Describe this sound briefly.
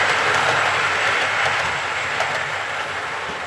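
OO gauge model train, a Hornby P2 locomotive hauling four teak coaches, running past on the track.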